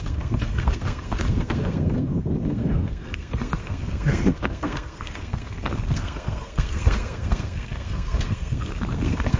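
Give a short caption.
Mountain bike riding down a rooty dirt trail: continuous tyre rumble over dirt, roots and rock with a dense run of knocks and rattles from the bike.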